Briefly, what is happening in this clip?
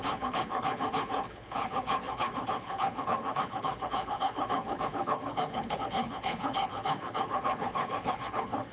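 A metal hand file rasping back and forth along the edge of an oak board, shaping it. The strokes come quickly and steadily, broken by a few brief pauses.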